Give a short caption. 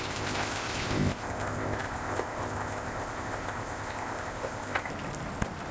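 Small hailstones mixed with rain pelting a lawn and pavement: a steady hiss sprinkled with many sharp little ticks of hail strikes. Low rumbles come through several times.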